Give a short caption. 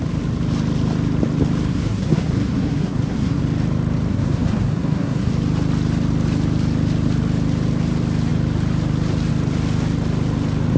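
A long-tail boat's engine, which drives a propeller on a long shaft, running steadily at cruising speed, heard from aboard.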